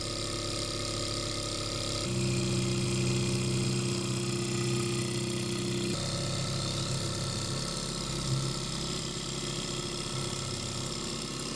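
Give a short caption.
Small alpha-type Stirling hot-air engine running steadily, the continuous mechanical sound of its pistons, cranks and flywheel turning at speed.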